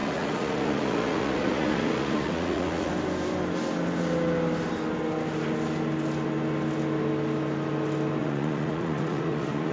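Scania K230UB city bus's diesel engine heard from inside the passenger cabin, running under way with a steady drone; its pitch shifts near the end.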